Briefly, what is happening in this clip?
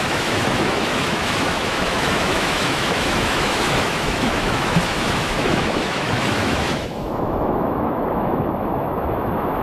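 Whitewater river rushing past a kayak, a steady loud wash of water noise with wind buffeting the microphone.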